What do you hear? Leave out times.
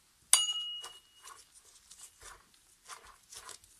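Metal clinks and scrapes as the steel clutch drum and sprocket of a Stihl MS 391 chainsaw are fitted back onto the crankshaft.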